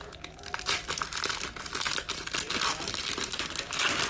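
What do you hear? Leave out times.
A 2019-20 Illusions basketball foil card pack being torn open by hand.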